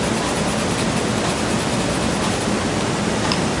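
Soft, steady scratching hiss of a Staedtler Ergosoft colored pencil shading on a coloring-book page.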